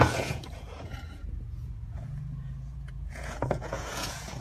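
A scrape against the floor under low furniture at the start, then a husky sniffing and snuffling with its nose pushed into the gap under the furniture, about three to four seconds in.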